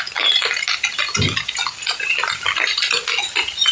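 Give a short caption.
Rainwater dripping.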